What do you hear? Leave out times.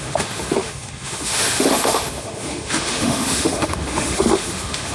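Wind buffeting the microphone over a steady low rumble aboard a small fishing boat, with irregular knocks and clatter as fish, plastic crates and a bucket are handled on deck.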